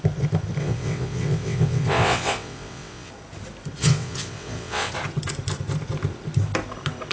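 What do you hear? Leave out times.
Scattered small clicks and taps from handling an opened Samsung Galaxy S8+: plastic clips and parts being pressed into place and a small precision screwdriver working on the midframe screws.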